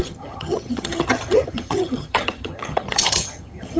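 Wooden stacking rings clacking against each other and the wooden peg as they are slid back onto the stacker, a run of light irregular knocks with the loudest cluster a little past three seconds in.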